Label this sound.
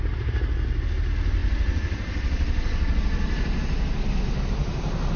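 engine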